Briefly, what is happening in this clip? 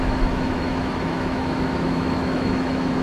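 Steady room tone of a workshop: a low machine hum with an even airy hiss.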